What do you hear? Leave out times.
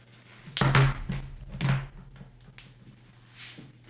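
Whiteboard duster rubbing across a whiteboard in light, repeated strokes, erasing writing.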